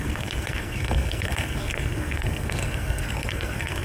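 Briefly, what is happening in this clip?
Several cats crunching dry kibble: a dense, irregular run of crisp crunches and clicks.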